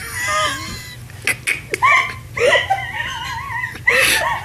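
Basset hound whining in a high, wavering voice, with a couple of drawn-out cries in the second half, unhappy in his new dog booties. Two sharp clicks come about one and a half seconds in.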